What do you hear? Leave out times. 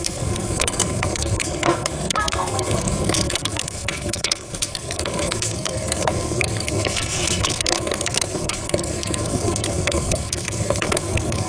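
Wood fire in a fireplace crackling, with frequent sharp snaps and pops over a steady low rush of burning.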